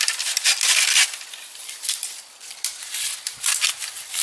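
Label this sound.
hand saw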